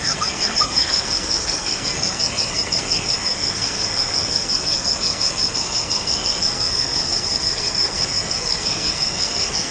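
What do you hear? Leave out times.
A rainforest insect chorus: a high, steady trill pulsing rapidly throughout.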